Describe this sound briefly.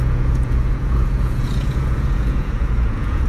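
Engine and road noise heard inside a moving car's cabin: a steady low rumble.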